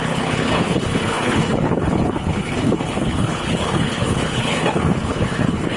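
Small petrol engine of a hydraulic rescue-tool power pack running steadily, its note turning rough and uneven for a few seconds in the middle as if under load, with a couple of sharp knocks.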